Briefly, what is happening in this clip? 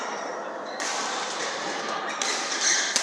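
Badminton rackets striking a shuttlecock during a fast rally: a few sharp hits, each ringing on in the hall's echo.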